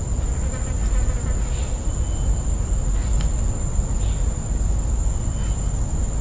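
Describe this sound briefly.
Steady high-pitched chorus of crickets or similar insects, with a few faint short calls from other creatures over it, above a constant low rumble.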